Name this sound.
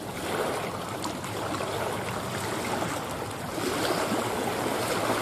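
waves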